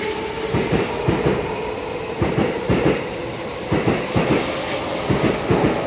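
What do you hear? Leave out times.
Tokyo Metro 07 series electric train accelerating away from a platform. Its traction motors whine in a steadily rising tone as it gathers speed, over the clacks of wheels crossing rail joints, which come faster and faster.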